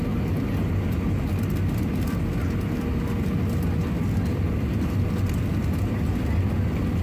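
Airbus A320 cabin noise on approach to landing, heard inside the cabin from a window seat: a steady low rumble of engines and airflow with a faint steady tone above it.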